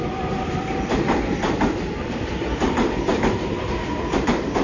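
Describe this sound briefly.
TRA EMU3000 twelve-car electric multiple unit pulling out and accelerating past: a motor whine that rises in pitch over steady higher tones, with wheels clicking over the rail joints.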